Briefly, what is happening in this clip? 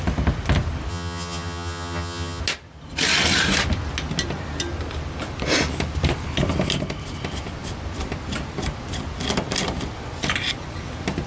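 Screwdriver turning out the screws that hold the throttle body to an Aisan two-barrel carburetor, with scattered light clicks and clatter of small metal parts on a metal work tray.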